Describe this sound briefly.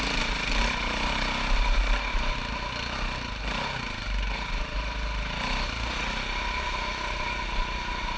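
Dirt bike engine running on a rough trail, its level swelling and easing with the throttle, with occasional sharp knocks and clatter from the bike.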